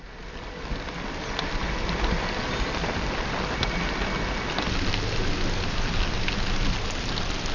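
Heavy rain falling, a steady hiss with scattered drop ticks, fading in at the start and getting louder about four and a half seconds in.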